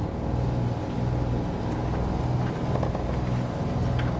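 A boat's engine droning steadily, heard inside the cabin, with a couple of faint clicks.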